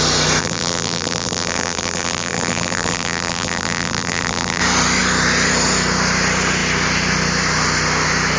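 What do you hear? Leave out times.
Engine-driven pressure washer running steadily under the hiss of its high-pressure water jet blasting a concrete wall cap.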